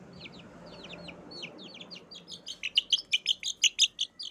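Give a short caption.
Baby chicks peeping continuously.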